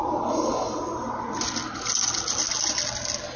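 Small metallic clicks and jingles of pliers and the treble hooks of a small Rapala lure rattling together as the hooks are worked out of a largemouth bass's mouth, loudest from about one and a half to three seconds in.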